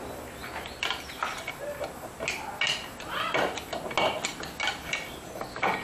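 Steel screwdrivers clinking, tapping and scraping against a Honda motorcycle engine's aluminium crankcase as the case halves are pried apart: irregular sharp metal clinks, a few louder ones near the middle.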